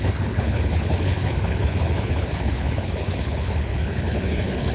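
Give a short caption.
Freight cars rolling past close by.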